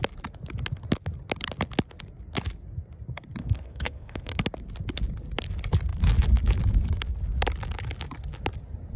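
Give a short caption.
Sleet pellets ticking against the microphone.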